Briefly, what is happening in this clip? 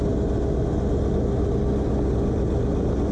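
The V8 engine of a 1973 Mercedes-Benz 300SEL 4.5 idling steadily, heard from over the open engine bay.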